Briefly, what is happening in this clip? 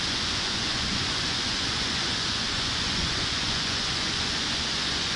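Steady rushing of a mountain river pouring over a concrete weir, an even hiss over a low rumble.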